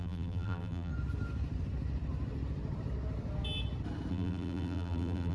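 Road traffic ambience of motorcycles, scooters and cars passing on the road below, a steady low rumble. A short high-pitched tone sounds just before three and a half seconds in.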